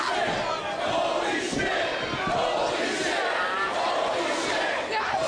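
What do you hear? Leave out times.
An arena crowd shouting and yelling, with a woman's screams among the noise.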